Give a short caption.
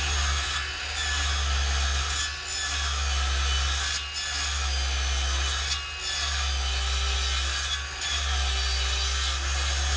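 DeWalt cordless circular saw starting up and cutting a row of closely spaced kerfs in a wooden board, so the waste between them can be chiselled out. It runs steadily.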